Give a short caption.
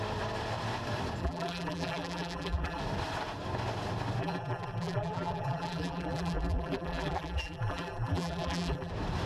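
Autocross race car heard from inside the cabin. The engine runs hard at racing speed.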